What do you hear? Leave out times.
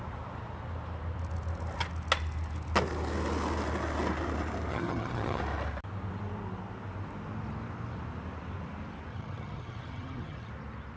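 Skateboard runs at handrail spots.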